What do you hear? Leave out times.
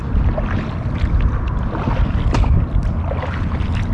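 Wading steps through shallow water and flooded marsh grass: irregular sloshing splashes and grass swishing, with some wind rumbling on the microphone.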